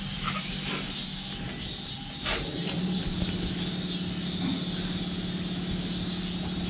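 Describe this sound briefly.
Outdoor summer ambience.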